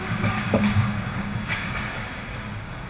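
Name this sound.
whistle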